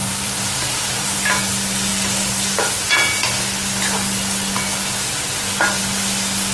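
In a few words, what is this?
frying pan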